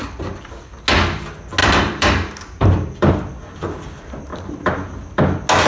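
Sharp knocks and clatters of a front-loading washing machine's sheet-metal front cabinet panel and door being handled while the door lock is disconnected, about eight separate knocks spread over a few seconds.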